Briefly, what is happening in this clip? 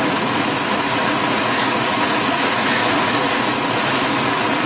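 Airbrush spraying pearl paint.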